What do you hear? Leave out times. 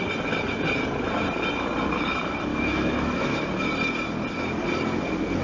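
Electric rack railcar of the Budapest Cog-wheel Railway passing close by.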